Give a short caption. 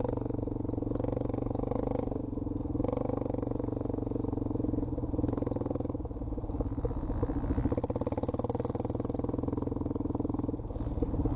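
ATV engine running as the quad is ridden, its pitch shifting with the throttle.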